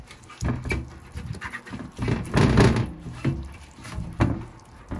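Silicone pastry brush spreading olive oil across a non-stick baking tray, with scraping and rustling strokes and a few sharp knocks as the tray is handled over a steel sink. The longest and loudest scrape comes a little past halfway.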